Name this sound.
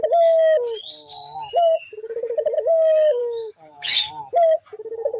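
dove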